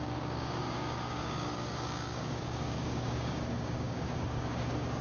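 2008 Goodman heat pump outdoor unit running in defrost mode: a steady compressor hum under an even, steady hiss.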